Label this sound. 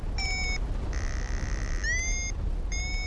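variometer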